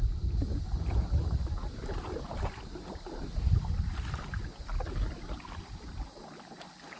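Kayak paddle strokes splashing and dripping in lake water, with wind buffeting the microphone as a low rumble that drops away about two-thirds of the way through.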